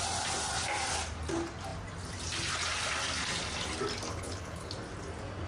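Kitchen tap running into a pressure cooker pot of taro roots as they are rubbed clean in a steel sink, with a few light knocks of the pot, then the washing water tipped out into the sink.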